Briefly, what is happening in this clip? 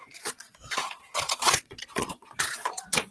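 A small cardboard blind box and its wrapping being handled and ripped open by hand: a string of irregular clicks, rattles and crinkles.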